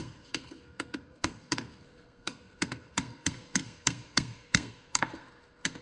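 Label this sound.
hammer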